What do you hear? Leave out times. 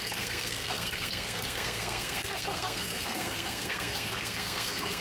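Batter-coated octopus pieces deep-frying in a commercial fryer: a steady sizzling hiss of bubbling oil over a low hum.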